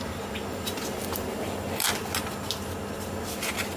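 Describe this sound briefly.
Soft handling noises of a clay mug being sculpted: fingers and a small pointed modelling tool rubbing and scraping on the damp clay, in a few short scrapes and clicks.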